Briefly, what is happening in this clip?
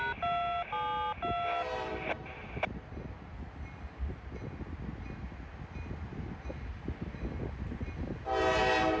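Horn of an approaching GE AC44C6M-led freight train, sounded for a grade crossing.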